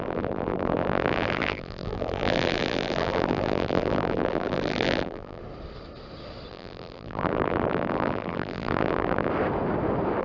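Wind buffeting the microphone in three long, loud surges that start and stop abruptly, with a quieter rush of air between them.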